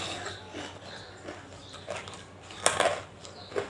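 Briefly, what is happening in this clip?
Hard white tabashir (banslochan) pieces bitten and chewed close to the mouth.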